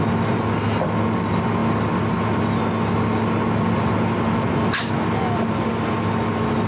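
The sand barge's unloading machinery runs with a steady, even mechanical drone. There is one sharp clack about four and a half seconds in.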